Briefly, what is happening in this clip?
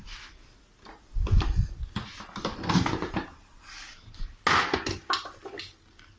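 Plastic handling noises from a Toshiba VC-222 vacuum cleaner's hose and floor nozzle: scattered knocks, clicks and rustles as the hose is fitted into the nozzle and the nozzle is set on a tiled floor.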